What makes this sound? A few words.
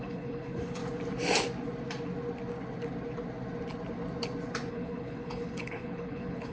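squeeze bottle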